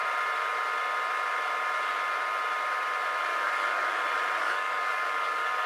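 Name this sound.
milling machine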